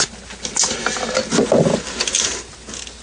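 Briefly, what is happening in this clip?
Handling noise: a scatter of light knocks and clicks of hands and objects on a wooden workbench.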